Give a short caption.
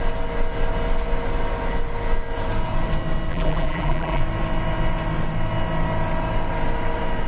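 Apache self-propelled crop sprayer driving through a field while spraying, heard inside the cab: a steady machine drone with a low rumble and several held tones.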